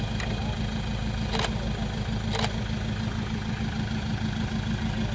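Toyota Hilux pickup's engine idling steadily, with three short sharp clicks in the first three seconds.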